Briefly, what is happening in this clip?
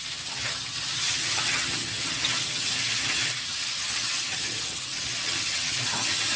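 Winged beans sizzling as they are stir-fried in an aluminium wok, with a metal spatula scraping and knocking against the pan as they are turned. The vegetables are being sautéed until they are cooked.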